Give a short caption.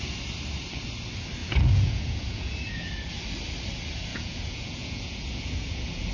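Station platform sound beside a standing Nagoya subway 3050-series train.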